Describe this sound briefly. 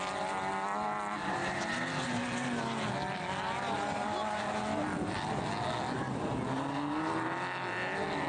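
Several autocross race cars' engines revving hard together on a dirt track, their pitch climbing and dropping again and again as the cars accelerate and back off.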